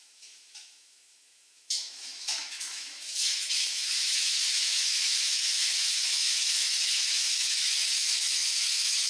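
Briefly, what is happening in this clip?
Water pumped through a hose gushing into a flood-test tank on the outside of a window.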